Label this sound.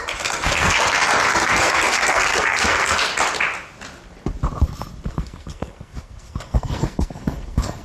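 applause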